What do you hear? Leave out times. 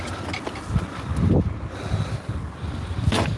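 A loaded hand trolley carrying an e-scooter rattling and rumbling as it is pulled over pavement, with irregular knocks.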